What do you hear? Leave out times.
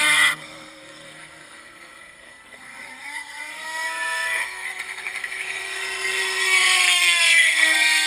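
Racing snowmobile engines, a high engine whine whose pitch climbs and falls as the sleds accelerate and pass.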